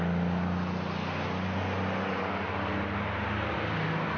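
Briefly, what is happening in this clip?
Cars passing at speed on a race track. A Porsche 911's flat-six engine runs hard, its note rising as it accelerates away.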